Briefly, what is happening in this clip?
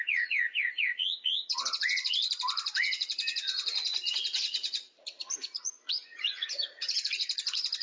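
Songbird singing continuously: long bursts of rapid, high twittering trills alternate with short runs of quick whistled notes.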